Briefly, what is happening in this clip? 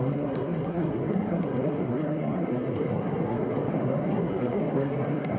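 Steady engine and tyre road noise heard from inside a moving car's cabin.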